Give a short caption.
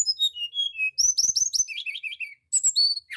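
Male tledekan, a Cyornis blue flycatcher, singing a long run of rapid, varied whistled phrases with quick trills and up-and-down sweeps.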